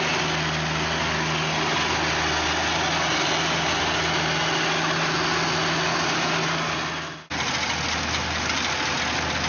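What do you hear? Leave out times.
Kubota DC70 rice combine harvester's diesel engine running steadily while it harvests, its drone under a dense noisy wash of machinery.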